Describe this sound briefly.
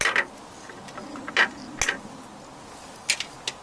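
Rigid plastic alarm box housing parts being handled and set down on a table: about a dozen irregular sharp clicks and knocks.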